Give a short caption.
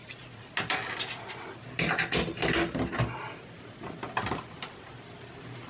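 Plastic clicks and knocks from a plug-in universal power adapter being handled, set to its next voltage and pushed back into a power strip socket.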